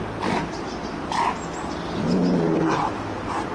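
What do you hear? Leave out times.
Two Rottweilers play-fighting, growling low and rumbling.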